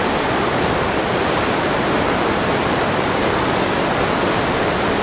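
Whitewater rapids rushing: a steady, even roar of churning water with no pauses or changes.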